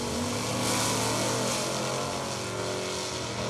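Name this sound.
race car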